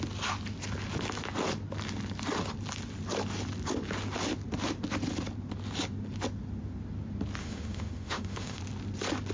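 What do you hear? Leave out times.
Dusty pink butter slime being kneaded, pressed and fluffed by hand, giving off irregular sharp crackling pops and clicks, the slime's sizzles. A few brief quieter stretches fall between the runs of pops.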